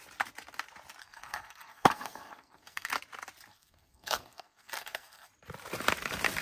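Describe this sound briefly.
Dry, dead vines and leaves crackling, snapping and rustling as dried gourds are pulled down from a trellis.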